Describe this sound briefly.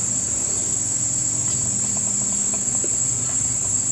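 Steady, continuous high-pitched insect chorus of summer field insects, with a faint low hum beneath it.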